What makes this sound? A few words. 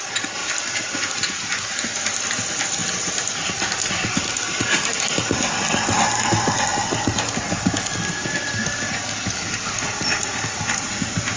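horse hooves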